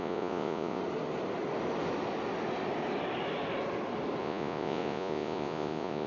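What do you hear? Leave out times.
New York City Subway R32 train of stainless-steel cars running past close by on the near track, its steel wheels rumbling and clattering steadily on the rails.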